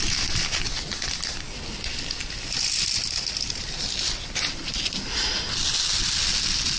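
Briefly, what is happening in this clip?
Small clear plastic zip-lock bag crinkling as it is opened and handled, with small crystal diamond-painting drills rattling and clicking as they are tipped into a plastic sorting tray.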